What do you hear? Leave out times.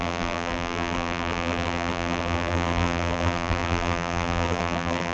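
A steady rumbling noise that slowly grows louder.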